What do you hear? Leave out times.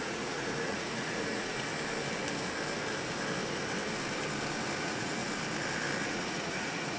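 HO scale model freight train running along the layout track: a steady, even running noise of the motor and wheels on the rails.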